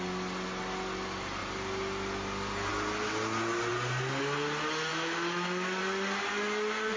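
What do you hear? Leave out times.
Turbocharged 1.6 EcoBoost four-cylinder of a Ford Fiesta ST180 with a stainless tubular exhaust manifold, revving hard on a rolling road.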